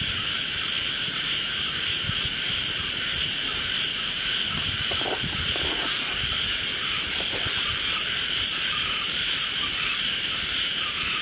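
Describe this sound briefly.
Night chorus of insects and frogs: a steady high shrill with a short call repeating at regular intervals over it, and faint low knocks now and then.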